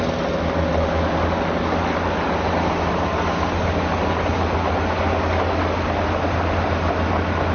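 Diesel dump truck's engine running steadily while its hydraulic hoist raises the bed to tip out a load of sand.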